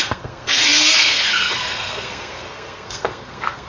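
Miter saw crosscutting a yellow cedar board: a burst about 0.5 s in, then the blade coasts down with a falling whine that fades over the next couple of seconds. A few light knocks near the end as the cut piece is handled.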